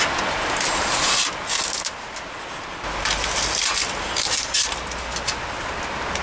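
Opinel folding knife cutting a long green onion on a metal tray, with a series of irregular sharp knocks as the blade strikes through onto the tray.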